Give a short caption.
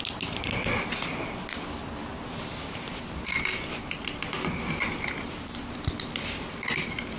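Small plastic Sembo building bricks clicking and clattering as they are handled and snapped together, in scattered short clicks with quiet gaps between.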